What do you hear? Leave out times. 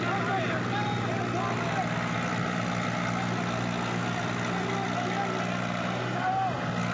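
Two small tractor diesel engines running hard and steady under load as they pull against each other in a tug-of-war, with people's voices shouting over them.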